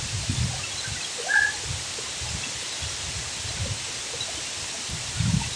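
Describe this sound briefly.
Steady rush of a tall waterfall pouring into a plunge pool, with scattered short faint calls over it and uneven low rumbles.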